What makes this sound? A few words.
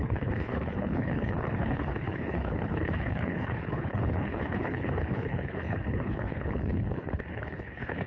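wind noise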